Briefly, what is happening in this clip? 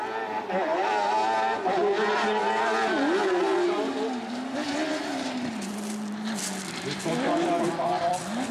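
Small race car engines revving hard, the pitch climbing and dropping again and again as the cars shift and lift through the corners of a loose gravel course.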